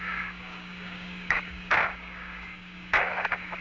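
Apollo 14 air-to-ground radio channel: a steady low hum and hiss, broken by several short bursts of noise on the open link, once near the start, twice around a second and a half to two seconds in, and again for most of the last second.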